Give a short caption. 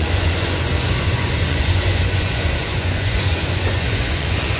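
Double-stack container train's well cars rolling past on a curve: a steady low rumble of wheels on rail.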